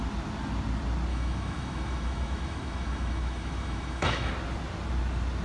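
A police tear-gas launcher firing a gas canister: one sharp bang about two-thirds of the way through, over a steady low rumble.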